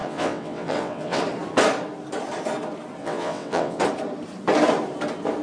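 Footsteps going down a staircase, a sharp step about twice a second.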